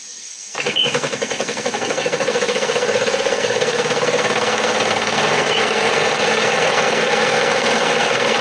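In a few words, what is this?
steam engine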